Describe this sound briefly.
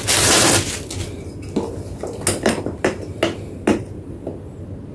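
Hands handling and fitting together the plastic parts of a Black & Decker steam mop: irregular rustling and scraping, with a few sharp clicks as pieces are pushed into place.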